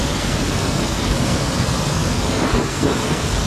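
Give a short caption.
Steady, loud hiss of high-pressure water spraying, washing road grime off a truck.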